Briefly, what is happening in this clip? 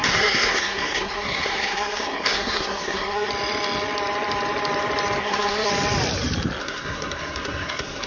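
Wood lathe motor running with a steady whine while a hand chisel scrapes and shaves the spinning wooden workpiece.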